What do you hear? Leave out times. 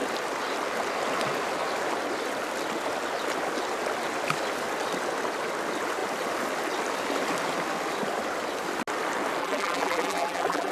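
Fast mountain river rushing and splashing over rocks, a steady, even water noise.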